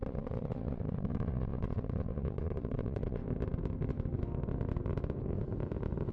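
Rocket engine firing at liftoff: a deep, steady rumble with dense crackling, growing a little louder about half a second in.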